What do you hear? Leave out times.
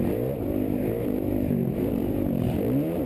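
Motocross bike engine heard up close from the rider's helmet, revving up and dropping back over and over as it is ridden hard around a dirt track, the pitch rising and falling with each shift and corner.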